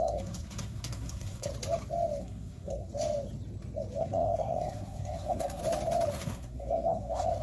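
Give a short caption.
Several spotted doves cooing, their repeated coos overlapping almost without a break, with scattered light clicks among them.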